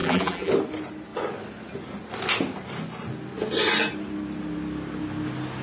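Clatter of a CRT television's main circuit board being handled and shifted on a workbench: a few separate knocks and rattles, the loudest about three and a half seconds in as the board is lifted.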